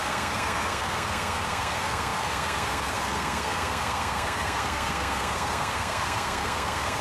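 Diesel limited-express railcar pulling slowly into the platform, its engines giving a steady low rumble with no change in level.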